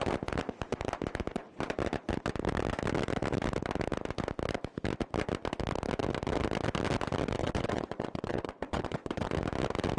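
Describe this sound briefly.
A 1,000-cracker firecracker string (ladi) going off on the ground.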